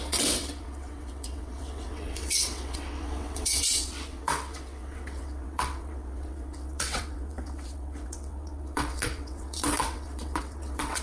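Metal kitchen tongs clacking against a mixing bowl and each other while turning marinated chicken drumsticks: a dozen or so irregular sharp clicks and knocks over a steady low hum.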